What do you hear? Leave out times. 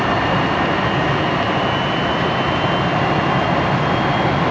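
Jet engine running steadily: a rushing noise with a faint high whine that slowly rises in pitch.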